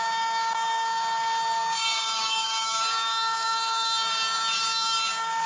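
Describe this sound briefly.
Pencil scratching along a steel ruler on a pine board in several spells of strokes.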